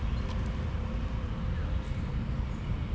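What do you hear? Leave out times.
A steady low rumble of outdoor background noise, with a faint thin tone that comes and goes.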